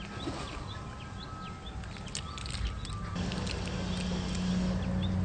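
Birds chirping in short, repeated calls over a steady low hum that grows louder about halfway through.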